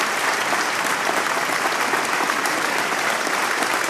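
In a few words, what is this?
crowd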